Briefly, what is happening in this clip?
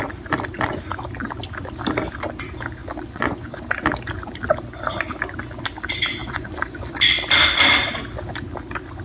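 Two toy poodles lapping milk from a plastic bowl: a steady run of quick, wet licking clicks.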